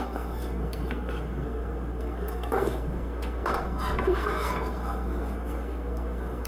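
Metal spoon scraping and clinking in a soup bowl, with a few sharp clinks, over a steady low hum.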